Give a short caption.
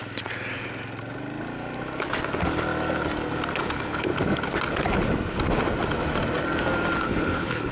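Small single-cylinder motorcycle running as it rides up a loose, stony dirt track, with stones clicking and crunching under the tyres.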